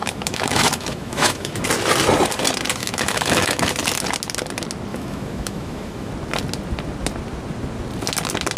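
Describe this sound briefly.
Thin clear plastic bags crinkling as sealed model-kit runners are handled and turned, in bursts with short quieter pauses between.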